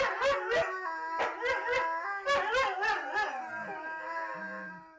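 Borzois howling together, several long, wavering howls overlapping that fade out near the end.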